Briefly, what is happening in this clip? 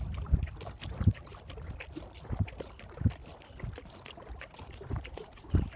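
Kayak being paddled on a lake: water trickling and splashing off the paddle blades with each stroke, with sharp knocks now and then.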